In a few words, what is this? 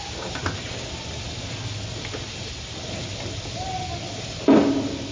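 rooster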